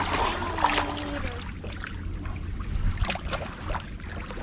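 Shallow seawater splashing and sloshing as a gutted fish is rinsed by hand, with a few sharp splashes about three seconds in. A steady low rumble of wind on the microphone runs underneath.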